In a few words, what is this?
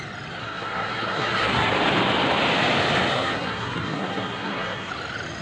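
surf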